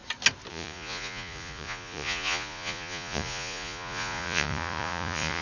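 Scattered clicks, knocks and rustles of someone moving about with the camera inside a small motorhome, over a low steady hum that grows a little louder near the end.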